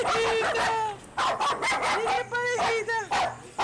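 A dog barking and yipping excitedly in a run of short, high-pitched calls, several a second with brief gaps between them.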